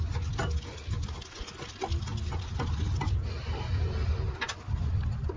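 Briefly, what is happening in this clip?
Hand screwdriver turning out the mounting screws of a microwave magnetron: scattered small metal clicks and ticks over a low rumble.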